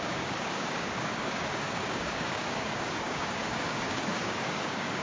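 Shallow mountain river flowing steadily over rocks, a constant rushing of water.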